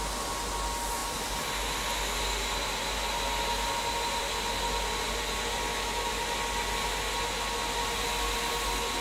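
Steady mechanical whir and hum of running machinery, with a few constant tones held throughout.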